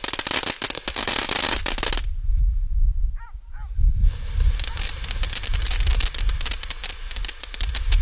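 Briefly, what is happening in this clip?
Black Cat Energizer ground fountain firework burning: a loud steady hiss of spraying sparks, thick with crackling.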